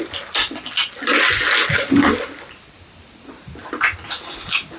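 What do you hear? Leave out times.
Close mouth sounds of speed-eating: soda sucked noisily through a straw and swallowed around a full mouth, in irregular bursts.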